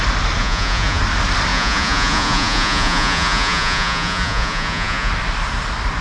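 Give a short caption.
Steady outdoor street ambience: an even hiss of distant traffic with a low wind rumble on the microphone.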